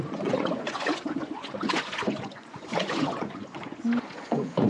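Irregular water splashing and sloshing.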